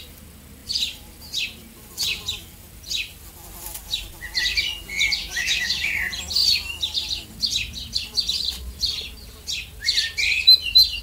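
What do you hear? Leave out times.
Small birds chirping over and over in short high calls.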